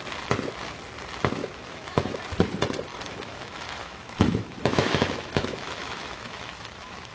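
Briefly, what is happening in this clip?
Aerial fireworks exploding in quick succession.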